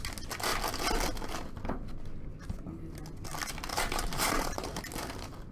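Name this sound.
card pack wrapper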